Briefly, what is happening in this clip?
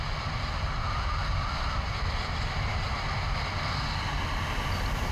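Wind rushing over the microphone of a pilot-mounted camera on a Nervures Rafale 13 speed wing flying at full speed with the trimmers fully released.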